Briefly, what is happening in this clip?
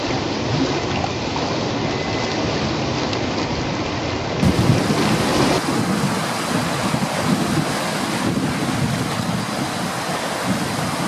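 Sea waves washing and breaking over rocks on a rocky shore, a steady rushing surf.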